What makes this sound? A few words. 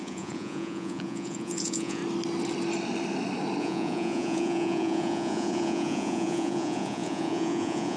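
truck engine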